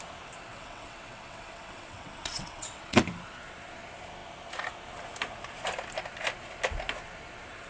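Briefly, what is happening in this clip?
Scattered clicks and clinks of pliers and small metal parts as a stand fan's motor wiring is worked on.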